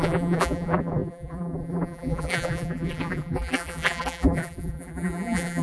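Skateboard wheels rolling on concrete with several sharp clacks of the board, under a heavy low rumble of wind buffeting the microphone.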